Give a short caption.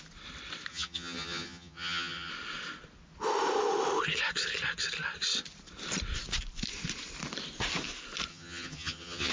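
Close handling of gear and shifting on dry brush: rustles, crinkles, crunches and small clicks.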